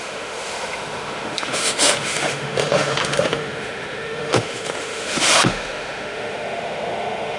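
Plastic trim in a car cabin being handled: a run of small clicks and rustles, then a sharp snap about four seconds in and a brief rising swish that ends in a knock as the sun visor's lighted vanity mirror is shut and the visor swung up. A faint steady hum runs underneath.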